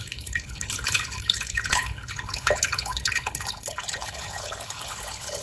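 Liquid pouring into a clay pot: tamarind juice splashing and dripping in, then a steadier pour of water from a glass jug near the end.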